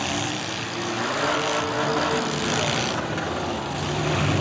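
Engines of several mid-size demolition derby cars running and revving loudly as they push and ram one another, a dense steady din that swells near the end.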